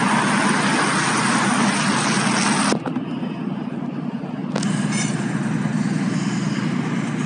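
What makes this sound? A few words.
fire scene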